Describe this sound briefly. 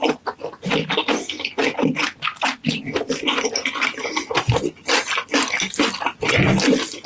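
Close-miked mukbang eating sounds: wet chewing, smacking and mouth clicks of someone eating pork in creamy coconut-milk sauce with rice, in a dense, irregular run of short smacks.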